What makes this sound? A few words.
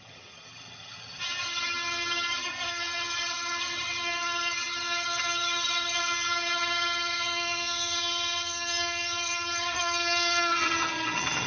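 train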